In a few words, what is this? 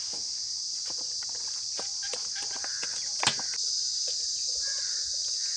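paste mixing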